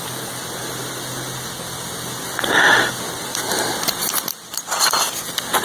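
Chateau C870 stainless-steel disc padlock being worked with its key: a soft handling noise about halfway through, then a scatter of sharp metallic clicks over the last two seconds or so, the last one the loudest.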